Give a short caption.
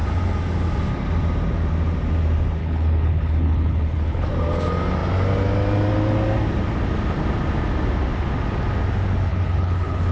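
Motorcycle engine running under way, with wind rushing over the microphone.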